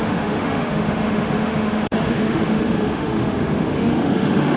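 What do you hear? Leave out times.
Caterpillar 320D excavator's six-cylinder diesel engine running under load as it digs, with the engine note swelling as the boom and bucket work.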